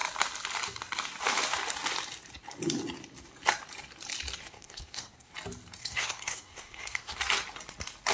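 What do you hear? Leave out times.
Thin plastic courier mailer bag crinkling and rustling as it is handled, pulled at and torn open at one corner. The sound is a quiet, irregular crackling made of many small sharp crinkles.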